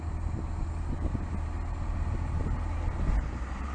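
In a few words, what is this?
bus engine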